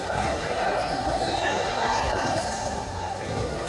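Basketball dribbled on a wooden gym floor, with players' voices calling across a large echoing hall during live play.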